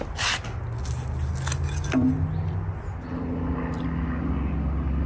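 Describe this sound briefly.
Knife cutting through a grilled pork chop on a wooden cutting board: a few short knocks and clicks.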